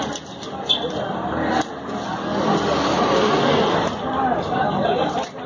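People talking, overlapping voices of chatter with no clear words, and one brief sharp click about half a second in.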